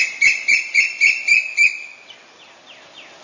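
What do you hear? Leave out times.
Female Asian koel calling.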